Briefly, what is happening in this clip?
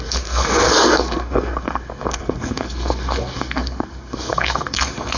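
Close-miked mouth sounds of biting and chewing sticky, gelatinous braised pork trotter skin: a run of wet smacking clicks.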